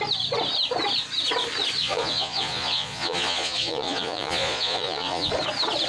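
Chickens clucking, with a steady stream of short, high, falling chirps, several a second.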